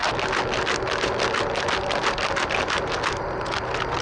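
Zip-top MRE beverage pouch shaken hard to mix instant coffee powder, rustling in a fast even rhythm of about four to five shakes a second. It stops about three seconds in.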